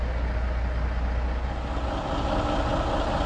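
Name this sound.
truck engine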